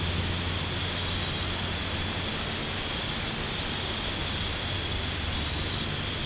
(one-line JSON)
{"title": "Turkey Cove Trail, Lost Bridge West State Recreation Area, Andrews, IN, USA - Night, wind in trees, Turkey Cove Trail, Lost Bridge West State Recreation Area", "date": "2020-10-17 19:45:00", "description": "Sounds heard on an evening hike, Turkey Cove Trail, Lost Bridge West State Recreation Area, Andrews, IN, USA. Part of an Indiana Arts in the Parks Soundscape workshop sponsored by the Indiana Arts Commission and the Indiana Department of Natural Resources.", "latitude": "40.77", "longitude": "-85.63", "altitude": "252", "timezone": "America/Indiana/Indianapolis"}